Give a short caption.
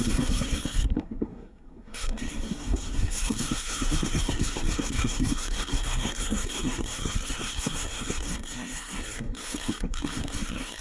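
Fishing reel being cranked against a hooked fish on a trolled lure, its gears and ratchet making rapid clicking.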